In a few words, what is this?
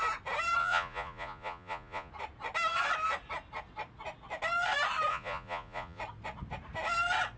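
chicken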